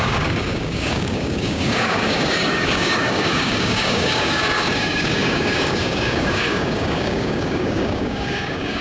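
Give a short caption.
Boeing 777-200ER's twin turbofan engines at takeoff thrust as the airliner lifts off and climbs: a steady jet roar with a faint high whine.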